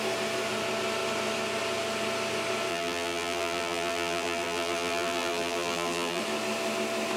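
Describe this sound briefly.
Powermatic 66 cabinet table saw running freely with no cut, a steady motor-and-blade drone; it is running smoothly.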